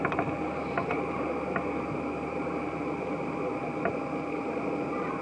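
Airliner running on the ground: a steady high whine over a broad, even rumble, with a few short sharp clicks in the first half.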